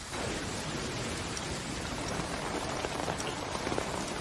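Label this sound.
rain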